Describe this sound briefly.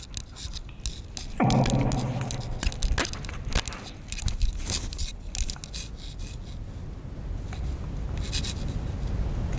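Collar-mounted camera rubbing and knocking against a dog's collar and fur as the dog moves, a dense run of scrapes and clicks.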